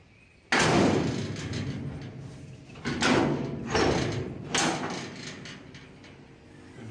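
The steel hood of a 1966 Ford Bronco comes down and slams shut about half a second in, pulled down hard at the end of its travel by its new hood struts, and the slam rings off. Three more loud clunks follow as the hood is released and raised again on the struts.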